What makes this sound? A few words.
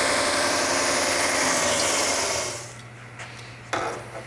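disc sander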